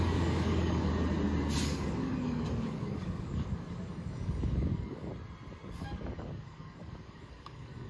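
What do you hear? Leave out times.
Mack MRU garbage truck's engine idling.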